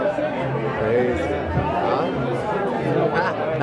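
Several people talking at once in an excited, indistinct chatter, with no single clear voice.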